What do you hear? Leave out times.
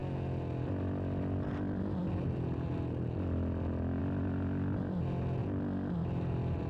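Yamaha Raptor 700R's single-cylinder four-stroke engine running under way, its pitch rising and falling repeatedly with throttle and gear changes.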